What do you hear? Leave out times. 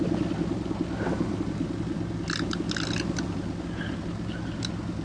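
Small four-stroke outboard motor running steadily at trolling speed, a low even drone.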